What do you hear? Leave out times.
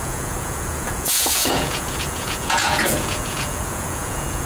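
Coupled Stadler Tango DT8.12 light-rail cars standing with a steady electrical hum. Their pneumatic system gives two short bursts of compressed-air hiss, with a rattle of clicks and clanks between them, as the train is readied for uncoupling.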